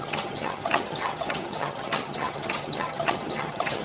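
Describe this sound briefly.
Easton Ghost Unlimited composite bat being rolled back and forth by hand through a bat-rolling press with green rollers, to break in the barrel.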